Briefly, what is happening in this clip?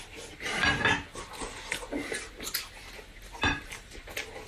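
Eating sounds of two people: wet chewing and lip-smacking on soft steamed buns, with many sharp mouth clicks and a few louder smacks, and a metal spoon clinking in a glass cup.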